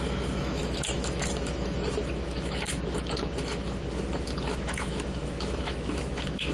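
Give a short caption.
A person chewing a bite of battered honey walnut shrimp with walnuts.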